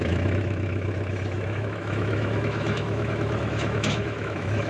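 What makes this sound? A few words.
tractor engine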